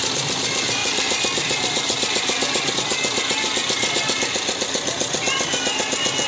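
Stationary single-cylinder diesel engine running with a fast, even thudding beat, driving a fairground swing ride through a belt and tyre friction wheel.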